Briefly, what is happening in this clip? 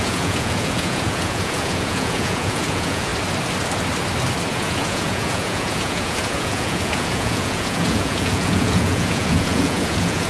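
Heavy rain pouring steadily.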